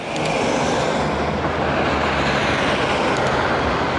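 Road traffic passing close by: a vehicle's tyre and engine noise swells over the first few seconds and eases off a little near the end.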